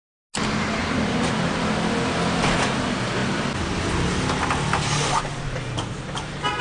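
Steady road-traffic noise with engines running, starting abruptly about half a second in after a moment of silence.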